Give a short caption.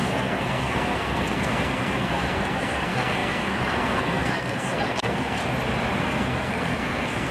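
Steady noise of a motorboat underway, its engine running under rushing water and wind, with a murmur of voices in it.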